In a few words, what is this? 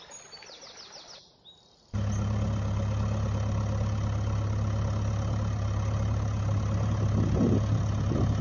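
engine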